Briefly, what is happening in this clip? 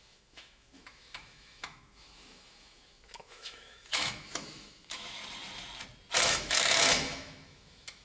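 Cordless power driver run in short bursts to drive in the caliper bolts of a front disc brake.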